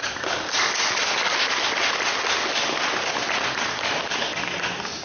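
Audience applauding. The clapping swells in about half a second in, holds steady, and fades out just before the end.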